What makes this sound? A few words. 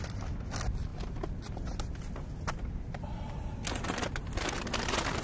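paper bag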